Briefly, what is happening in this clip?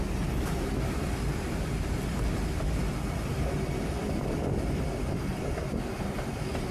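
A passenger train's carriages running along the track at speed.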